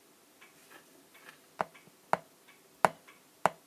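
Four sharp, separate clicks in the second half, unevenly spaced about half a second apart, over faint room tone with a few softer ticks earlier.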